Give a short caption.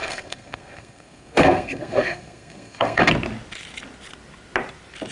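A one-handed bar clamp being released and taken off a guitar neck.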